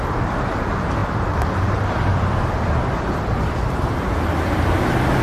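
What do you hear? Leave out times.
Road traffic ambience: a steady hiss of passing cars.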